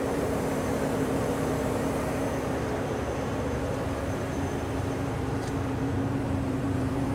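Hurco BMC-20 CNC vertical machining center running a program cycle: a steady hum from its spindle and axis drives, with one constant low tone.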